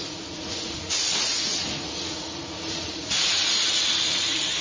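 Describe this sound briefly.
Double-station extrusion blow moulding machine making 5-litre plastic cans, running with a steady hum and a low tone.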